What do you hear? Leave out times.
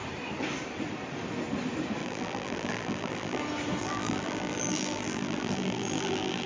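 Passenger train coaches rolling past the platform as the train pulls out of the station: a continuous loud rumble of wheels on rail, with irregular clicks and knocks from the wheels over rail joints.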